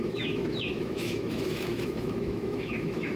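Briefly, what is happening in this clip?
Bird chirping: short, high calls that drop in pitch.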